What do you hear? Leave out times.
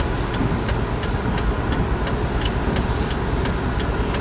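Inside a car: the turn-signal indicator ticking evenly while the car waits.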